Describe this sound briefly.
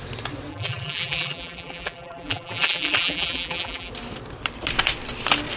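Soft rustling and scattered clicks with a faint low hum underneath; no speech.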